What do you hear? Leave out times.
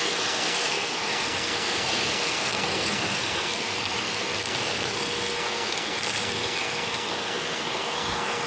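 Hoover vacuum cleaner running steadily with a constant motor whine as it picks up scattered debris from a rug.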